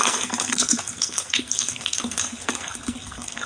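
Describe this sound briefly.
Shallow muddy water splashing and sloshing in irregular bursts as feet and hands work through it, groping in the mud for fish by hand.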